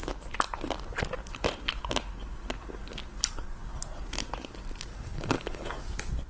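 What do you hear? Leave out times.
Close-miked biting and chewing of a frozen chocolate-coated ice cream bar: the hard chocolate shell cracks and crunches in many irregular sharp snaps.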